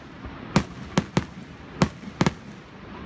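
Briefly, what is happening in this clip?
Fireworks finale.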